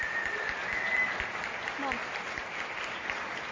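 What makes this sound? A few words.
audience applause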